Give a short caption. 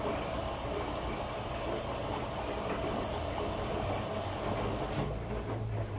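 Electrolux EFLS517SIW front-load washer running its wash cycle, the drum tumbling wet laundry.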